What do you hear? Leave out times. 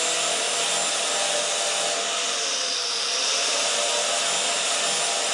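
Angle grinder grinding sheet steel, a steady gritty grinding noise under a motor whine that falls in pitch as the disc bites into the metal and rises again as it frees up, several times over.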